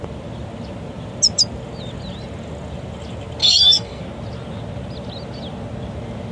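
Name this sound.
goldfinch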